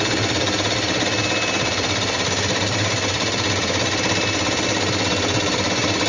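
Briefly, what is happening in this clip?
Bridgeport-style milling machine taking a 7-thousandths facing cut across the deck of an aluminum LS cylinder head with a single-point fly cutter: a steady high whine over dense cutting noise.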